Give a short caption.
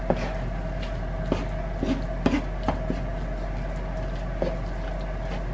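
Wooden spatula stirring and scraping thick risotto in a metal frying pan.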